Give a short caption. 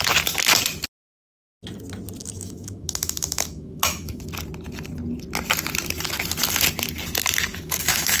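Foil and plastic wrappers of L.O.L. Surprise toy packaging crinkling and tearing as they are unwrapped by hand, in repeated crackly bursts with sharp clicks.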